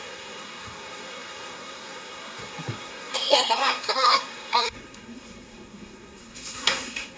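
A toddler laughing in a quick run of bursts about halfway through, over a steady low hum.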